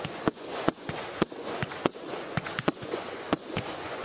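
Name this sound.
fireworks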